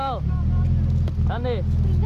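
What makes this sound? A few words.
car engine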